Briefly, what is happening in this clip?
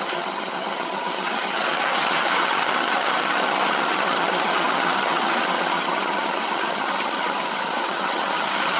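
A vehicle driving through floodwater, heard from inside the cab: steady engine and water noise that swells several times as the water rushes under and over the car.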